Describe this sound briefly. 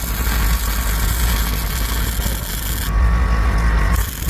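MIG welder welding a steel padlock lockbox onto a shipping container's cargo door: a steady hiss in two runs.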